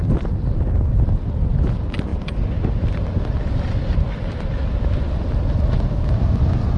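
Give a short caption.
Wind buffeting the microphone of a skier moving fast downhill, a steady loud rumble over the hiss and scrape of skis on snow, with scattered brief clicks.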